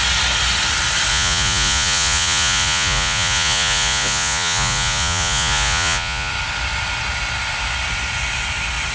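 Steam locomotive blowing off steam through its open cylinder cocks, a loud steady hiss with a low rumble beneath. About two-thirds of the way through the hiss drops off sharply, leaving a softer hiss.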